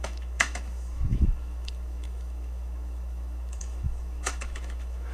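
Computer keyboard typing: a few scattered, irregular keystrokes over a steady low hum, with a brief low sound about a second in.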